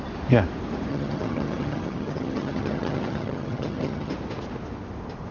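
A steady, even rushing noise with faint scattered ticks running under a pause in the dialogue.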